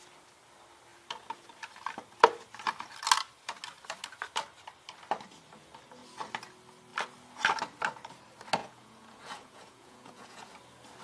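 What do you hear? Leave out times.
Hands handling the plastic air intake duct and air filter box in an engine bay: scattered clicks and knocks of plastic parts.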